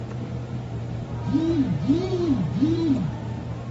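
Three low hoots in a row, starting about one and a half seconds in, each gliding up and then back down in pitch, over a faint steady hum.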